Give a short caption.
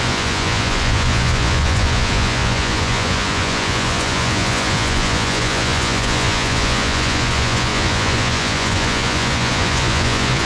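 Steady rain falling: an even, unbroken hiss with a low rumble underneath.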